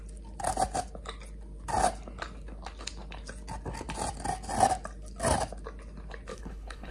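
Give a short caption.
A Doberman licking and crunching bites off a frozen strawberry ice pop.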